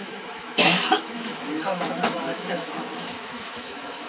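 A single sharp cough about a second in, over faint murmur of voices.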